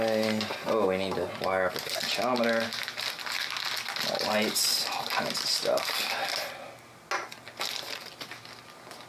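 Crinkling and rustling of a small paper component packet being handled and opened, in quick dense crackles for a few seconds, followed by a single sharp click.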